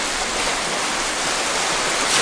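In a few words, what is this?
rushing noise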